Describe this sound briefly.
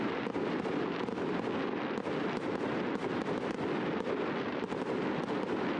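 Aerial fireworks display: a few separate bangs.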